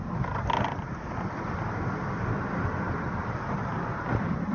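Boat hull being dragged over grass behind a car: a steady rough scraping rumble, with a brief creak just under a second in and a small knock a little after four seconds.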